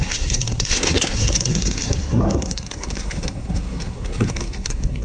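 Water splashing as a hooked fish thrashes at the surface and is scooped into a landing net beside a kayak, busiest in the first two seconds, then a brief rush of water draining from the net as it is lifted. Wind rumbles on the microphone.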